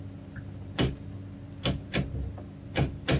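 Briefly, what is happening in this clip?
About a dozen sharp clicks, often in close pairs, from the front-panel rotary knob of a vintage Astor T25X black-and-white portable TV being turned through its detents. A low steady hum runs underneath.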